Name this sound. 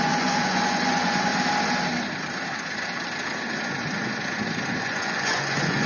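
concrete mixer engine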